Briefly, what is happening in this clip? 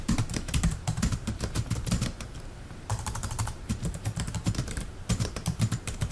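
Computer keyboard typing, a continuous rapid stream of key clicks.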